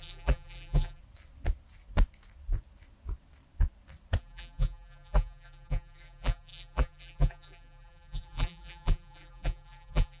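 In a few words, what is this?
cotton pad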